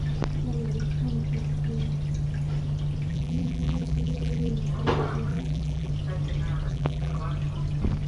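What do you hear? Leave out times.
Steady low hum of aquarium equipment with water trickling and dripping in the tank.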